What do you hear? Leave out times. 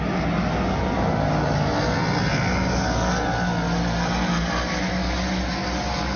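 Race car engines running at speed during a heat race, a steady loud drone with several engines overlapping.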